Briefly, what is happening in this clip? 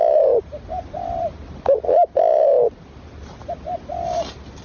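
Spotted dove cooing.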